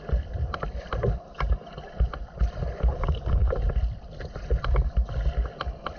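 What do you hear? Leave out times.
A kayak being paddled across choppy open water: small waves slap and splash against the hull at irregular intervals over a steady low rumble.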